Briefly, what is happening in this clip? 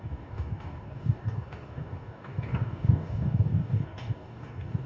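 Glass pan lid lifted off and a spatula stirring rice and broken spaghetti in a frying pan.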